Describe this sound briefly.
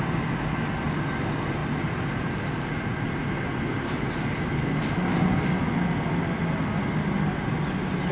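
EP2K electric locomotive running with a steady hum as it eases onto a passenger train to couple.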